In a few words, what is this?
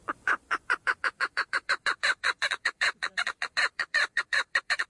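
chukar partridge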